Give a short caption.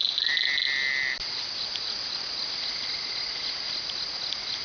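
Night chorus of calling frogs and insects.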